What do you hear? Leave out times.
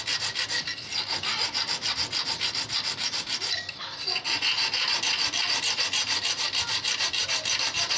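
Flat hand file rasping rapidly back and forth over a thin metal wire clamped in pliers, filing it down to form a fishing hook's point and barb.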